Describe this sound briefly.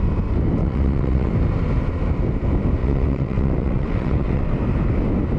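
Heavy wind buffeting the microphone of a moving motorcycle, with the engine running underneath at riding speed.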